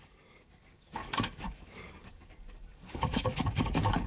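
Hand ratchet clicking as a socket winds the oil sump drain plug back in: a short run of clicks about a second in, then a longer, louder run of rapid clicks from about three seconds in.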